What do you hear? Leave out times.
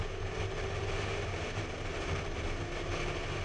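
McLaren 12C Spider's twin-turbo V8 droning steadily at highway cruising speed with the roof down, under a constant rush of wind and tyre noise, heard from a camera on the outside of the car with wind on the microphone.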